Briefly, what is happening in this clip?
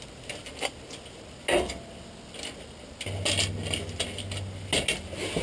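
Sporadic metal clanks as a track rod and hand tools are handled under a Land Rover Defender and the rod is set down on a concrete floor.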